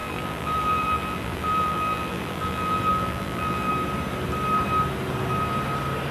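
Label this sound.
reversing alarm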